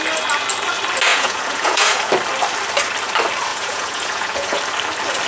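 Thick cauliflower and coconut-milk curry simmering in a pan: a soft steady bubbling hiss with a few sharp pops, the loudest about one and a half seconds in.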